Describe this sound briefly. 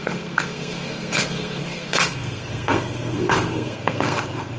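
Kitchen knife chopping an onion on a cutting board: irregular sharp knocks of the blade striking the board.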